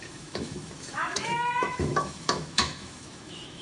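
Onions sizzling as they are stir-fried in a wok over a gas flame, with a spatula scraping and knocking against the pan several times.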